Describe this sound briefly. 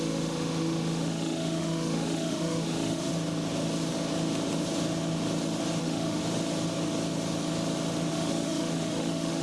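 Antique Ski Nautique ski boat's inboard engine running at a steady cruising speed, its pitch held even throughout, over the rush of wind and water past the hull.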